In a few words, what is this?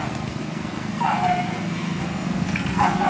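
dog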